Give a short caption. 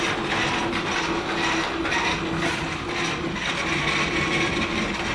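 Geared drive motors of a TurtleBot2's Kobuki base whirring steadily as the robot drives itself, with faint clicks and rattles throughout.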